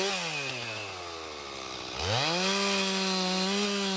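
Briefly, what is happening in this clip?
Two-stroke chainsaw cutting through a log at full throttle in three long cuts, its pitch dipping and wavering as the chain loads up in the wood. Between cuts it drops back to idle.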